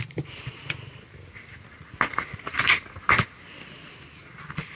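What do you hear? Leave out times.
Clear ribbed plastic lamp globe scraping and rubbing over blankets as it is rolled and spun with a cat inside, with the hand and paws knocking against the plastic.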